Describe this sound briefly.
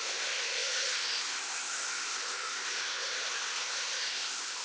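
Small nitro glow engines of RC sprint cars running at high revs on the track, a steady high-pitched buzzing whine whose pitch rises and falls as the cars accelerate and lift through the turns.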